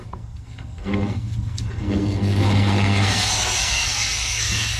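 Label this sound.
electric drill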